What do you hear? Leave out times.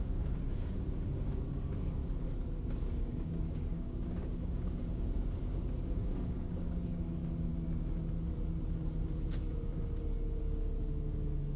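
Interior sound of a Scania N230UD Omnicity double-decker bus under way, its rear-mounted nine-litre five-cylinder diesel engine and drivetrain rumbling. The engine pitch climbs and drops several times as the bus accelerates, changes gear and eases off.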